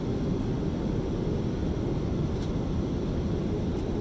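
Steady rushing noise of a Boeing 777-300ER's GE90 engines and airflow heard inside the passenger cabin, heaviest in the low range and unchanging.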